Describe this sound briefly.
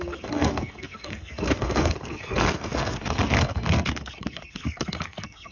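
A flock of young broiler chickens flapping their wings and scratching in straw bedding, with some clucking and a few short high chirps, in irregular bouts of rustling throughout.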